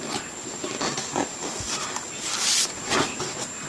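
Light handling sounds of a paper folder being looked through: a few soft taps and clicks, and a short rustle about two and a half seconds in.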